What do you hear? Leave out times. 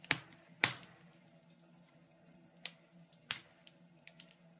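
Wood fire crackling in a small stove.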